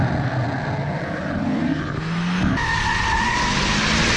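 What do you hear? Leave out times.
Drift cars sliding sideways on wet asphalt: engines revving up and down over the rough hiss of spinning, skidding tyres. The sound changes abruptly several times as one car gives way to the next.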